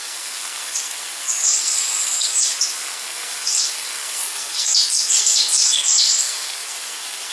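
Birds chirping, short high notes in three spells, over a steady background hiss.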